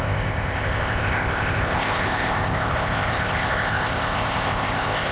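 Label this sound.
diesel engine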